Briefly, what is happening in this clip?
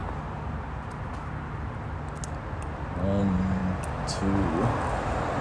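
Small metal parts clinking and clicking against a concrete driveway as they are picked up and set down.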